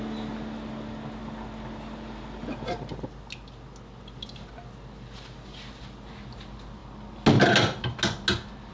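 A piano note fades away, then small clinks as a glass pot lid with a steel rim is lifted off the pot. About seven and a half seconds in comes a loud clatter of three or four sharp knocks as the lid is set down.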